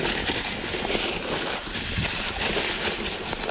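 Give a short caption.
Steady rushing, rattling noise of moving along a rough trail, with wind on the camera microphone, its level rising and falling unevenly.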